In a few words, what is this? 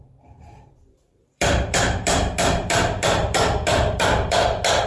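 hammer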